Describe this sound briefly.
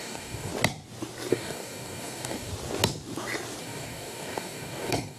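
Blunt axe chopping into a plum tree stump.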